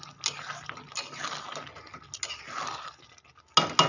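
Spatula stirring a thick potato-and-paneer curry in a metal pan: wet squelching with scrapes and clicks of the spatula against the pan, and a quick run of sharper knocks near the end.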